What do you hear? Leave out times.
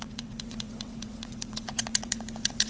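Typing on a keyboard.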